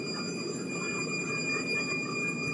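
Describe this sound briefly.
Four Soloviev D-30KP turbofan engines of an Ilyushin Il-76 at takeoff power, heard inside the cabin during the climb just after liftoff. A steady, heavy engine noise with a high jet whine held on a few steady pitches.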